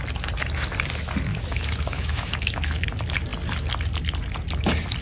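A litter of puppies lapping and slurping goat's milk gruel from a stainless steel feeding pan, a dense run of small irregular wet clicks.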